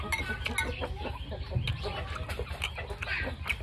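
Chickens clucking, with a few sharp clicks of a metal spoon against the bowl.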